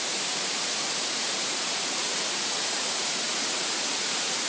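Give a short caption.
Rain-swollen creek cascading over rocks at a waterfall: a steady, unbroken rush of white water.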